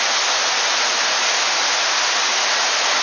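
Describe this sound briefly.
Steady rushing of water, an even hiss that never breaks or changes.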